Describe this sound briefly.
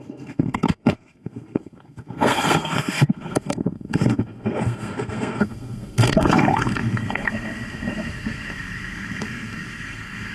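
Action camera dipped into river water from a paddleboard.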